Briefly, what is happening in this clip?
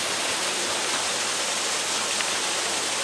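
Small waterfall: a thin stream of water pouring over a rock ledge and splashing below, a steady, even rush.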